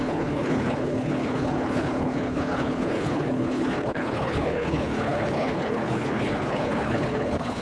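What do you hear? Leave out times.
Motorboat engines running at a steady pitch and level while the boat is underway, heard from inside the enclosed wheelhouse.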